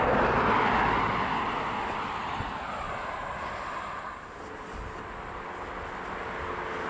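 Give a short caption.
Cars passing on a two-lane road.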